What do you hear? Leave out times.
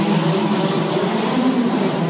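Several large-scale RC cars' Zenoah petrol two-stroke engines running together in a race, each revving up and down so their pitches overlap and wander, echoing in a large hall.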